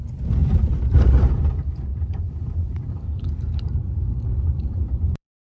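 Low, steady rumble of a taxi heard from inside its cabin, swelling louder about half a second in, with a few light clicks. It cuts off abruptly near the end.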